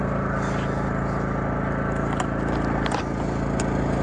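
Small engine running steadily at an even speed, with a few light clicks and knocks over it.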